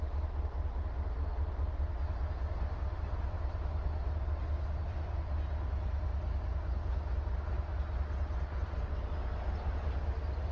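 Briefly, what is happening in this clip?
Norfolk Southern freight train passing.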